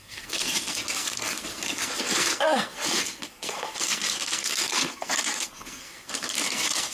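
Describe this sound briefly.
Tissue paper crinkling and rustling as it is handled in a sneaker box, in stretches with short pauses.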